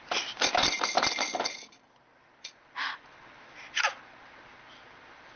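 A rapid run of hard clicks and clinks, lasting about a second and a half: the Exersaucer's plastic toys being rattled and knocked.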